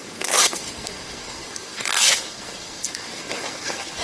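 Three short noisy swishes about two seconds apart, with faint ticks between them: water sloshing and the mat's fabric being handled as a padded unhooking mat is moved in shallow water.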